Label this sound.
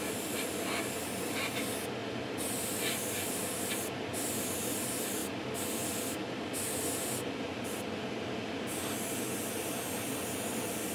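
airbrush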